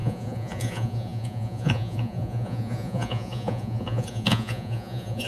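Small irregular clicks and ticks of wire leads and a small motor capacitor being handled, with a spliced wire twisted together by hand, over a steady low hum.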